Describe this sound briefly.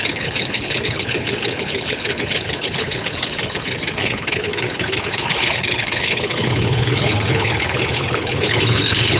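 Small fishing boat's engine running steadily.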